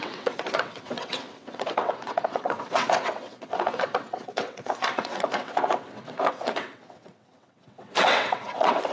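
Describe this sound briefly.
Plastic clicking and rattling as a bumper wiring-harness connector and its push-in Christmas-tree clip are worked loose from the back of a plastic front bumper. The clicks come in quick runs.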